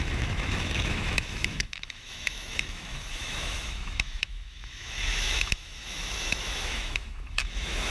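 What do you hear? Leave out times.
Freefall wind rushing over a helmet-mounted camera as a wingsuit skydiver leaves a small plane. It is uneven.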